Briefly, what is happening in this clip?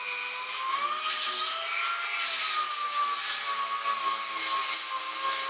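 Small high-speed power grinder running continuously with a steady whine over a gritty hiss.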